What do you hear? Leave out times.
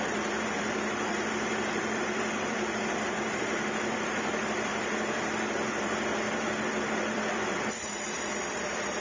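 Sawmill band saw running steadily as its blade rips lengthwise through a large log on the carriage.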